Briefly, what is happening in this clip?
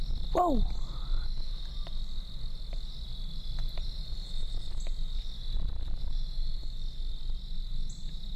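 Steady high-pitched insect chorus over a low rumble in the woods.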